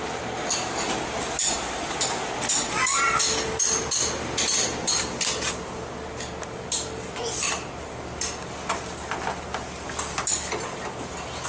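A run of light clicks and knocks, thickest in the first half, with a brief high squeak rising in pitch about three and a half seconds in.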